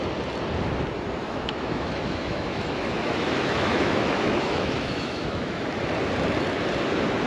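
Surf breaking and washing up the beach, a steady rushing that swells a little around the middle, with wind buffeting the microphone.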